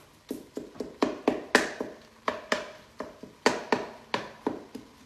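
Wooden spurtle knocking and scraping against the Ninja Foodi's inner pot while stirring and breaking up browning ground beef and onions: a quick, uneven run of knocks, about three a second.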